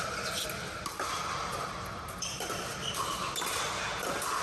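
Pickleball paddles hitting a hard plastic pickleball during a rally: a series of sharp pops roughly a second apart, over a steady low hum and people talking.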